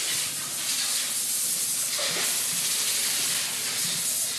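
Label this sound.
plastic wrap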